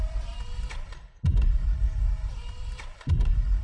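Deep boom hits from a horror film trailer's soundtrack, two of them about two seconds apart, each followed by a low rumble. A faint steady tone hangs between the hits.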